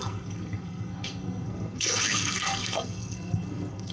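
Water poured from a glass into a metal pressure cooker: one splashing pour about two seconds in, lasting about a second, with a few faint drips before and after.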